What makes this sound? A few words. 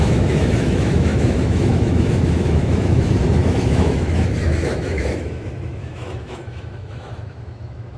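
train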